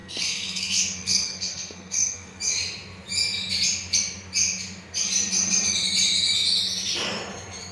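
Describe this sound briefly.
Lovebirds chirping in fast, high-pitched runs of short calls that come in busier spells, over a steady low hum.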